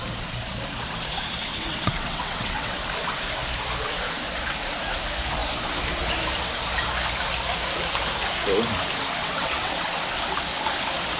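Steady hiss of running water, like a small stream or fountain, with a few faint voices briefly near the end.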